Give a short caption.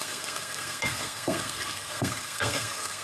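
Chicken strips sizzling in soy sauce in a nonstick frying pan while a spatula stirs them.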